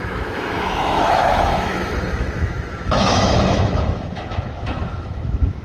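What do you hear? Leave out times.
Mack front-loader garbage truck with a McNeilus body emptying a dumpster: the diesel engine revs up to drive the hydraulic lift arms.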